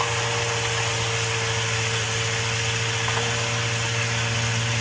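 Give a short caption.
Hand-held immersion blender running steadily in a tall plastic tub, blending diced ginger with oil and water into a puree: an even motor hum with a whirring hiss.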